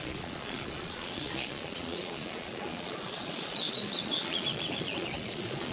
Soundscapes > Nature
🌿 I Want Spring Again – Spring Garden Soundscape 🌿
This beautiful field recording captures the authentic essence of a flourishing garden in full bloom. Close your eyes and listen to the harmonious symphony of chirping birds, buzzing insects, and the gentle natural ambience of a thriving garden – pure nature at its finest.
SOUNDSCAPE, INSECTS, WIND, GARDEN, FIELD-RECORDING, NOISE, BIRDS